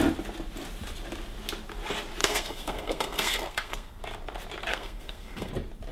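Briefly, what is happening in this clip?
Clothing and handled objects rustling and crinkling as things are pulled out from inside a jacket.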